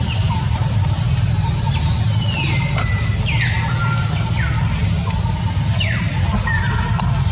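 A run of five or six short, high animal calls, each sliding downward and then levelling off, in the second half, over a steady low rumble.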